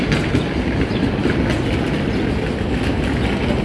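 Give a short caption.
Railway station platform ambience: a steady low rumble.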